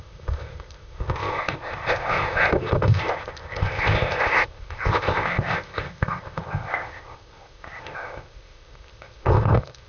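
Footsteps crunching through snow, with clothing and hands rubbing and knocking against the handheld GoPro as it swings. A short, sharp knock comes about nine and a half seconds in.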